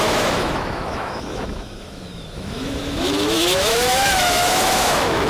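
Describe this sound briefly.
FPV racing quadcopter's brushless motors (ZMX 2206, 2300KV, on a 4S battery) whining, heard from the onboard camera with propeller and wind noise. The pitch follows the throttle.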